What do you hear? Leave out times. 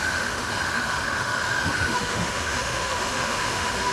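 Soft wash booster pump running steadily under load.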